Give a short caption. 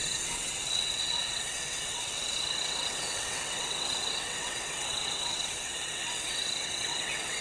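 Tropical rainforest insect chorus.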